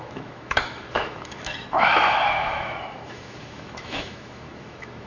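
Spoon and chopsticks clinking against a small ceramic bowl and dishes in a few sharp clicks, with a louder, second-long mouth sound of eating the stew about one and a half seconds in.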